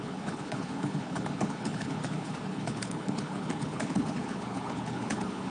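Typing on a computer keyboard: irregular, fairly quiet keystroke clicks, a few a second.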